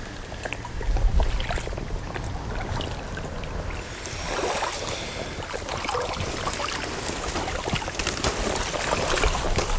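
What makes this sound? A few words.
brush rustling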